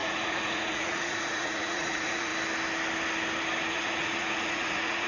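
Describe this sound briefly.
Table-mounted router spinning a bearing-guided bevel bit, running steadily with a high whine over a rushing noise as the oak stretcher edges are beveled.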